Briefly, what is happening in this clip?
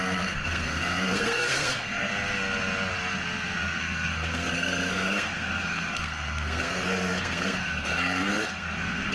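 2014 KTM 250 SX two-stroke single-cylinder dirt bike engine under way on a trail, revving up and dropping back again and again as the throttle is worked and gears are changed, its pitch climbing and falling with each burst.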